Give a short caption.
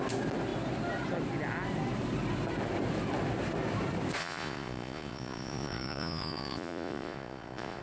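Heavy rain and motorbike and car traffic on a wet street, with people's voices and occasional sharp pops.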